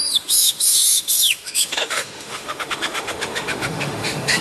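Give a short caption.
Young long-tailed macaque screaming.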